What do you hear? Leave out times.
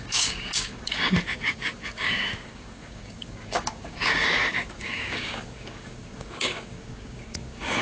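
Metal fork and knife clicking sharply against a plate and teeth several times, with bursts of heavy, breathy panting in between.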